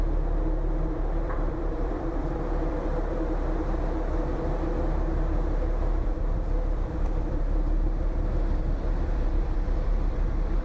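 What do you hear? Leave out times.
Steady, loud drone of a container ship's engine and machinery heard on the open deck, a constant hum over a deep rumble.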